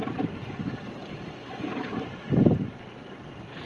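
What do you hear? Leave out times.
Wind on the microphone and water against a small boat's hull, with irregular knocks and thumps as a landing net holding a big permit is hauled over the gunwale and the fish is handled on the deck.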